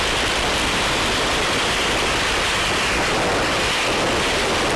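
Helicopter noise heard from inside the cabin with the door open during a hovering hoist rescue: a loud, steady wash of rotor and engine noise with a hiss like static over it.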